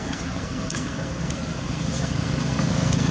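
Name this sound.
vehicle engine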